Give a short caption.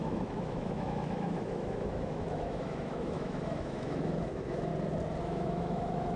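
Go-kart engine running at varying throttle.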